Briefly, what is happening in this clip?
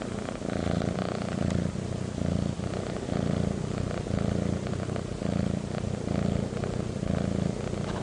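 Tabby kitten purring, a faint, steady, pulsing low rumble.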